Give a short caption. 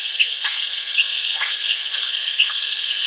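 Night chorus of insects and frogs: a steady high-pitched trilling.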